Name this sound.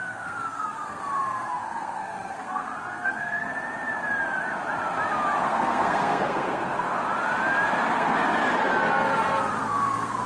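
siren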